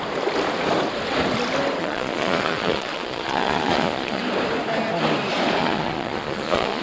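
Muddy pond water splashing and sloshing as several people wade through it waist-deep and sweep hand nets, with scattered voices mixed in.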